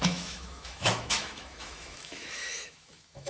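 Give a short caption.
Rustling and scraping of a dust bag being handled inside a steel vacuum-cleaner drum, with a few sharp knocks.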